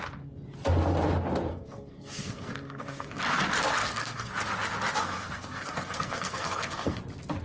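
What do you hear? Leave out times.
Plastic buckets knocking on a tiled floor.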